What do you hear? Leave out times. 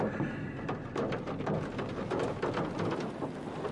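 Rain falling on a vehicle's roof and glass.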